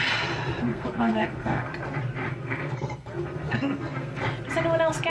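A woman's long breathy exhale just under half a second in, then low murmured voice sounds, over a steady low hum.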